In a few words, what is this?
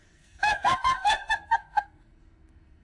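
laughter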